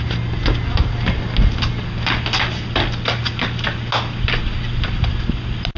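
A quick, irregular run of sharp taps and knocks, about three or four a second at their busiest, over a steady low hum.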